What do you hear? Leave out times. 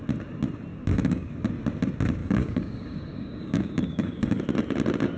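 Fireworks display.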